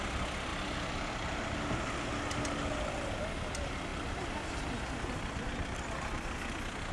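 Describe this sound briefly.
Street traffic: cars driving slowly past with engines running over a steady road noise, with voices of people on the pavement in the background.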